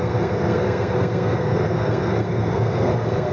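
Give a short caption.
Pilatus single-engine turboprop's Pratt & Whitney PT6A engine running steadily, heard inside the cockpit as a loud, even hum with a steady whine over it.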